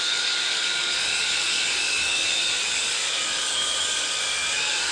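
DeWalt FlexVolt 12-inch brushless sliding miter saw running at full speed, its motor and blade giving a steady whine.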